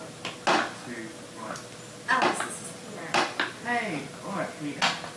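Four sharp wooden knocks and clacks, spaced about a second or two apart, as a baby bangs on a wooden activity cube with a bead maze. Faint voice sounds come between the knocks.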